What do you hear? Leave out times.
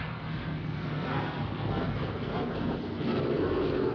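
The four radial piston engines of a B-17G Flying Fortress drone on a low flypast.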